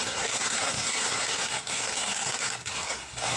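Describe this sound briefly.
Latex modelling balloons rubbing against each other as hands push black 260 balloon eye pieces between the twists of a yellow balloon body. The rubbing is steady and crinkly, with irregular short scratchy strokes.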